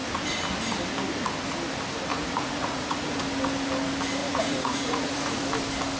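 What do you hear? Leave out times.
Horse walking on asphalt.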